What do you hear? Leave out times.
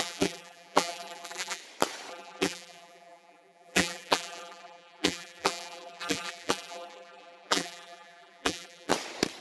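A 25-shot 200-gram 'Lion' consumer firework cake firing: a long string of sharp shots and bursts at irregular intervals, some in quick clusters, each fading off briefly.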